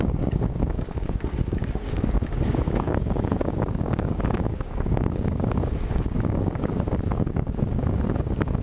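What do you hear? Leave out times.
Heavy wind noise on the microphone of a moving adventure motorcycle riding a gravel dirt road, with the bike's engine running underneath, steady throughout.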